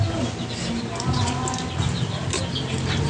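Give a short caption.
Chickens clucking, with a few short crunches from chewing unripe green mango.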